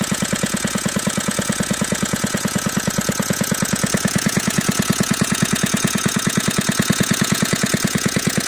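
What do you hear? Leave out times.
Briggs & Stratton model WMB half-horsepower L-head single-cylinder washing-machine engine running steadily at low speed, its firing an even, regular beat. It is not turning many RPMs.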